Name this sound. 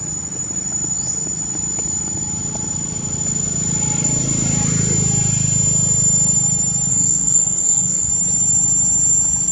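vehicle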